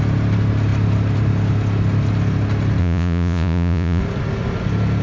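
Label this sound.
vehicle engine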